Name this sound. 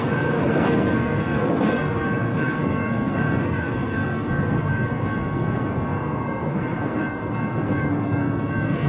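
freight train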